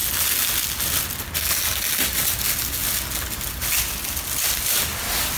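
Plastic cling wrap crinkling and crackling in irregular bursts as it is peeled off a cut avocado half.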